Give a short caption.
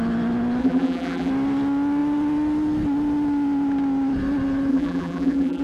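Honda CBR600RR inline-four engine heard from onboard while riding, its pitch rising and falling with the throttle through the bends, over steady wind noise.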